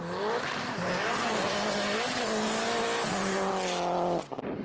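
Rally car engine at full throttle on a gravel stage, its note climbing and dropping through several gear changes, over a loud hiss of tyres and stones. It cuts off abruptly about four seconds in.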